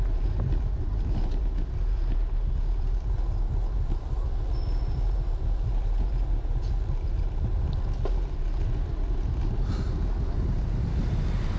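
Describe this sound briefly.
Steady low wind rumble on the microphone while riding a bicycle.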